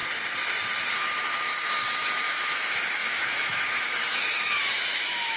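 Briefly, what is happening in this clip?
Compact trim router cutting a slot into a round wooden slab.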